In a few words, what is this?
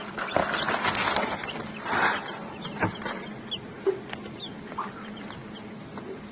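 chick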